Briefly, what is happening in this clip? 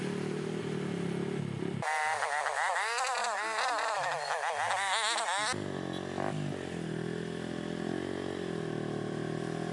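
Motorcycle with a loud racing exhaust revving, its pitch rising and falling.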